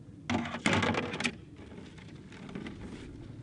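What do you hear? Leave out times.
Maple sap poured from a bucket into a stainless steel vat onto floating ice chunks: a steady splashing rush in two pours.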